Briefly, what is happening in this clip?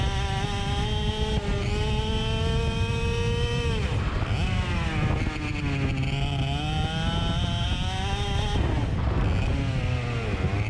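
Racing kart engine under hard acceleration.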